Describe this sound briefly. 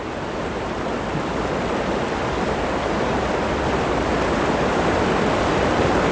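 Steady rushing of flowing water, like a stream or small waterfall, fading in from silence and slowly growing louder.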